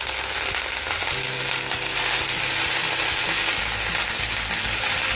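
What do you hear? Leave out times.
Shredded cabbage frying in a little oil in a frying pan.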